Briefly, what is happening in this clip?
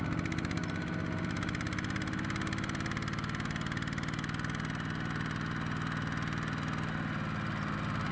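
Kubota RT120 walking tractors' single-cylinder diesel engines running steadily under load as they haul trailers of rice sacks through deep mud, the engine pitch shifting slightly up and down.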